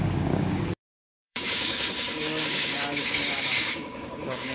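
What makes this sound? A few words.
traffic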